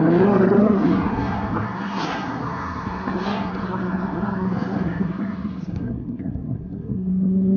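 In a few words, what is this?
car engine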